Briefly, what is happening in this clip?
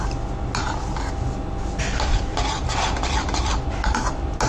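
A spoon stirring and scraping grainy semolina batter in a bowl.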